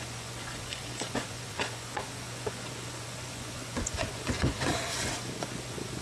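Paper bag crinkling as a calico cat shifts inside it: a few sharp crinkles and clicks, then a busier patch with a soft thump about four and a half seconds in, over a low steady hum.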